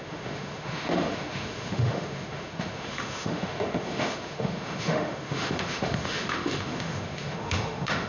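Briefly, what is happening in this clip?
Draughts pieces being set down on boards and game-clock buttons pressed: scattered sharp clicks and taps.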